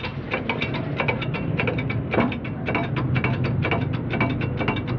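Hand-pumped hydraulic bottle-jack shop press pressing a new wheel bearing into a steering knuckle: a rapid, uneven run of metallic clicks and clanks, several a second, over a steady low hum.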